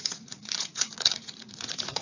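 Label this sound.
card pack wrapper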